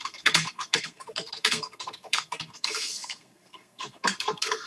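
Typing on a computer keyboard: a quick, irregular run of key clicks, pausing briefly about three seconds in.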